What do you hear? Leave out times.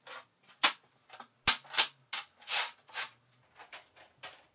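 Steel roller chain and sprocket being handled on a metal workbench: scattered metallic clicks and clinks as the chain links knock together.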